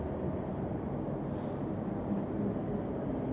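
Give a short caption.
Steady low room rumble in a lecture room, with a few faint clicks now and then.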